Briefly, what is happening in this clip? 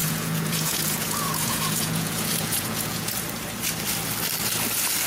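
Macaques scuffling and moving over dry leaf litter.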